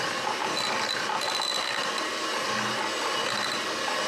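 Electric hand mixer running steadily at speed, its two wire beaters whipping the last egg yolk into a thick cream cheese and butter batter in a glass bowl. A few short rattling clicks come through the motor noise.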